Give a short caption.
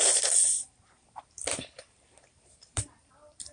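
Close-up eating sounds of a person working shellfish from a seafood boil at the mouth with their fingers.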